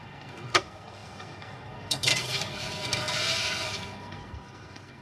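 An oven door clicks open about half a second in, then a metal roasting tray scrapes and rubs across the oven's wire rack as it is slid in, for about two seconds, with another short click near the end.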